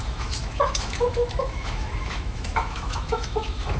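Short clucking animal calls, a few quick notes about half a second in and another group near the end, over faint clicks.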